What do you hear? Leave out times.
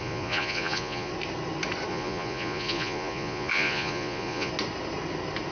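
A ladle stirring a coconut-milk stew of bamboo shoots in a pan, with scattered light clicks of the ladle against the pan.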